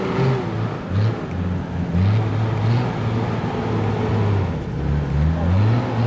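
Off-road 4x4's engine revving in repeated short throttle blips, pitch rising and falling, as it crawls over rocks in a steep rutted gully, with a longer rise in revs near the end.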